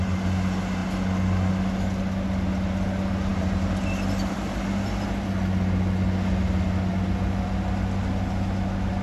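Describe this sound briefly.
Large diesel engine of heavy earthmoving machinery running steadily, a constant low drone.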